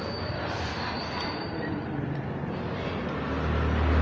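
Steady background rumble and hiss that grows louder toward the end, with a thin high-pitched whine through the first half.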